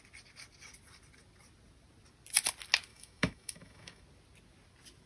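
Mostly quiet handling of paper and a plastic adhesive dispenser. A few short crisp rasps and clicks come about halfway through, followed by a single sharp tap.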